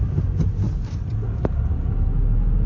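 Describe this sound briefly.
Car driving along a street: a steady low engine and road rumble, with the engine note rising slowly several times as it picks up speed.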